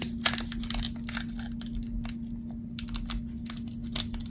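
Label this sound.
foil wrapper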